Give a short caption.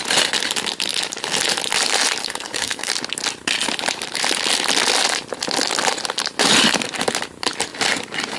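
Crinkling of a thin clear plastic LEGO parts bag, handled and shaken as the bricks are emptied out of it.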